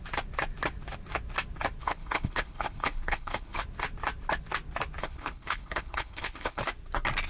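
A deck of tarot cards being shuffled by hand, the cards snapping against each other in quick, even clicks about five a second, stopping about seven and a half seconds in.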